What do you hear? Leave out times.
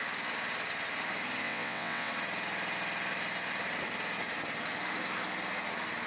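Small petrol engine of a Dori Hercule power barrow running steadily as the barrow works.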